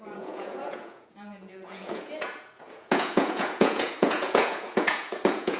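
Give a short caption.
Hockey stick blade stickhandling a puck on plastic dryland flooring tiles: a rapid, continuous stream of clacks and clicks as the blade taps the puck and the tiles.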